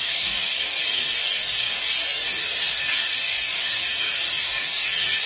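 Small DC motor and plastic gear train of a toy kit car running with a steady high whine. It is running off the charging current while its supercapacitor is charged from a battery pack.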